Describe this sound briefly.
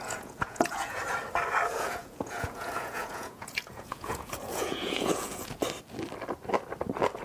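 Close-miked wet chewing and slurping of spicy seafood noodle stew, a constant run of irregular mouth clicks and smacks, with occasional clinks of a wooden spoon and chopsticks against the metal pot.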